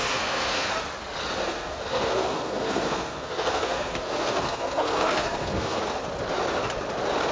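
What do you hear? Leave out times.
Amtrak passenger train with bi-level Superliner cars passing close by at speed.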